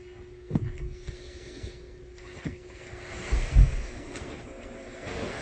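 Soft thumps and rustling as the person filming moves about with the phone, the loudest thump about three and a half seconds in, over a faint steady hum.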